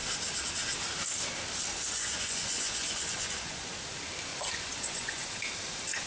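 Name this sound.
scrubbing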